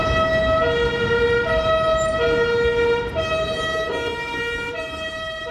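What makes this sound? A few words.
siren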